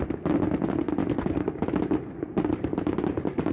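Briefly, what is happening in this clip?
Fireworks display at close range.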